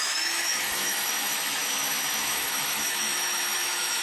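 Bosch power drill running steadily as it bores a hole into a wall, its motor whine rising briefly at the start as it comes up to speed.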